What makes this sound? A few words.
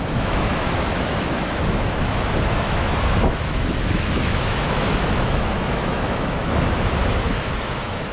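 surf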